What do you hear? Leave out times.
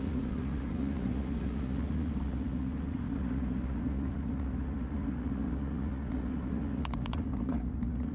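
A motor vehicle's engine idling at a steady pitch.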